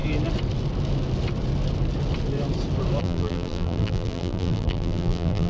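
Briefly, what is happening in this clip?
Rain hitting a vehicle's roof and windscreen, heard from inside the cabin over a steady low road-and-engine rumble.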